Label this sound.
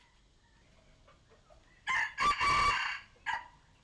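rooster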